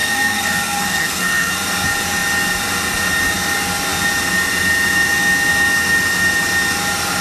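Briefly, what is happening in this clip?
Electric stand mixer running steadily at high speed, whipping eggs to a pale foam for a sponge cake; its motor gives a constant whine.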